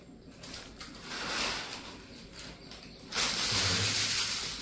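Plastic Maggi noodle packet crinkling and rustling as it is handled, in two swells, the second louder near the end.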